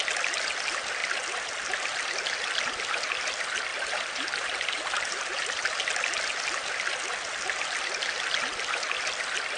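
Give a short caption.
Steady trickling water, an even wash flecked with many small droplet sounds.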